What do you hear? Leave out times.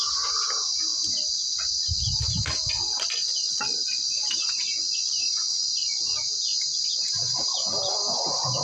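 A steady, high insect drone, like crickets, with scattered small clicks and scrapes of a knife cutting and shaving bamboo.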